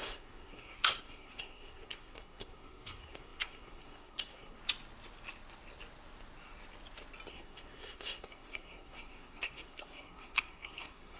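Close-up eating sounds: a short slurp of stew broth from a spoon at the start, a sharp click about a second in, then chewing and mouth smacks with many small scattered clicks.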